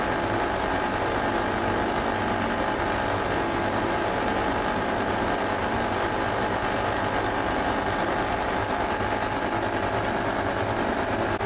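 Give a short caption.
Aquarium air pump and filter running: a steady hum with hiss and a thin high-pitched whine, unchanging throughout.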